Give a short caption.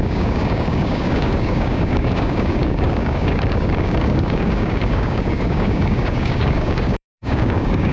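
Shatabdi Express passenger train running at speed: a steady rumble and rush of the coach on the track, with wind buffeting the microphone.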